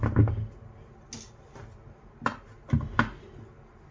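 Sharp knocks and clicks of hard plastic and a screwdriver being handled on a wooden workbench while a Bluetooth speaker is taken apart. A loud knock comes at the start with two quicker clicks after it, a lighter tap a second or so in, and another three clicks between about two and a half and three and a quarter seconds in.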